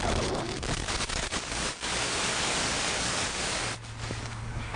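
Steady hiss and crackle of static on an analog FPV video link's audio, with scattered clicks. About four seconds in the hiss drops away and a low steady hum is left.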